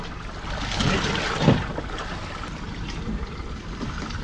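Sea water splashing and lapping against a small fishing boat over a steady low rumble. A louder splashing knock comes about one and a half seconds in.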